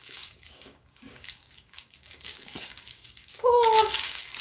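Plush dog toy's squeaker giving one short, loud squeak as the dog bites the toy, about three and a half seconds in, over faint rustling and crinkling of the toy.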